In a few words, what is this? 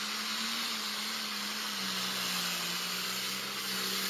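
tractor engine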